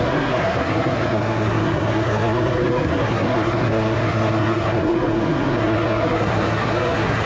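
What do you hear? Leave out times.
Large loader-mounted snowblower running steadily with a high, steady whine, blowing snow into a dump truck, over the steady running of heavy engines.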